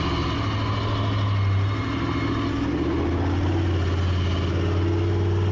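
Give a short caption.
Toyota LandCruiser 76 Series V8 turbo-diesel running as the wagon crawls along a dirt track, its revs rising and falling.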